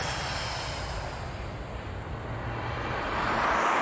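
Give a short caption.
Jet airliner taking off: a steady engine roar.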